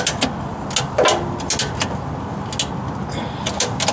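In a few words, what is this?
ratchet strap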